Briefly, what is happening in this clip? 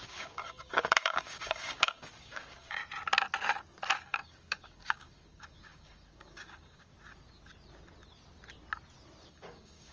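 Intermittent rubbing, scraping and light knocks from a steel knife blade and a sheet of blue PVC being handled and traced on a wooden stump.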